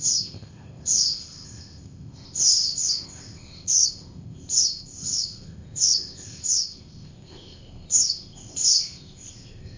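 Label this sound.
white-eye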